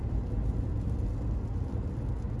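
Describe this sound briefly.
Car driving steadily, with a low, even rumble of engine and tyres on the road.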